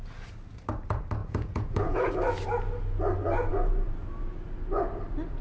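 Knuckles knocking on a front door, about six quick knocks, followed by a dog barking a few times.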